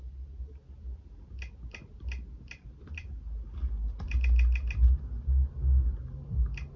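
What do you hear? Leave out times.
Laptop keyboard keys pressed one at a time at an uneven pace.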